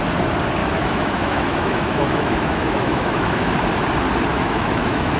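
Steady rushing of a rocky stream's rapids.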